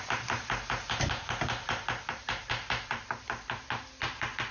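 Chef's knife rapidly chopping soft roasted, skinned aubergine on a wooden chopping board: an even run of quick knocks of the blade on the wood, about five a second.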